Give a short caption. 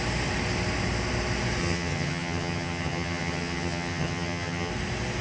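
TIG welding arc burning steadily on carbon steel pipe at 175 amps during a filler pass: a steady hiss with a faint even hum.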